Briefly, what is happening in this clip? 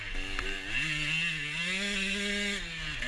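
KTM 125 two-stroke dirt bike engine under way.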